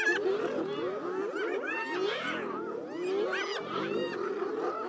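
A pack of spotted hyenas calling together: many overlapping calls that rise and fall in pitch.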